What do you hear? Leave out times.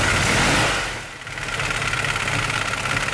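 Freshly rebuilt 10-litre Hall-Scott aero engine running steadily on its first run, with its open valve gear exposed.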